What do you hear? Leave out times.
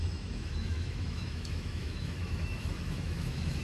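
CSX passenger cars of an office car special rolling past on the rails.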